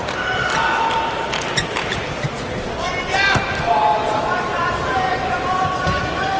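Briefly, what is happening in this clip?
Badminton arena ambience during the warm-up: racket strikes on a shuttlecock as scattered sharp knocks under indistinct, reverberant voices.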